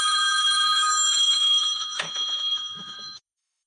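A ringing tone made of several steady high pitches, like a bell or phone ring, coming through an open microphone on a video call; it holds, then fades and cuts off suddenly shortly before the end, with a single click partway through.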